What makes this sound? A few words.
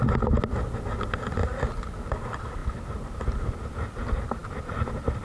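camera handling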